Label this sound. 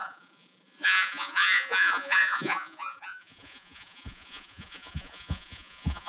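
dog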